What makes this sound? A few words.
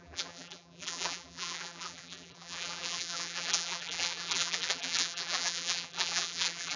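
plastic bag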